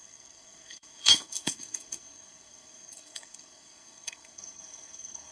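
A knife working bamboo: one sharp crack about 1 seconds in, followed by a quick rattle of lighter clicks, then a few faint taps. A faint steady high insect trill runs underneath.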